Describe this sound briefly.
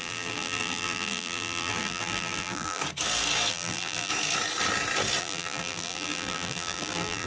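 Power drill boring through the metal deck of a Xiaomi M365 electric scooter, enlarging the hole for a wiring grommet. It runs in two short bursts.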